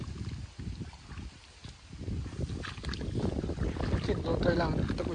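Feet sloshing and splashing through shallow muddy paddy water in uneven steps, with wind buffeting the microphone; the wading grows louder about one and a half seconds in.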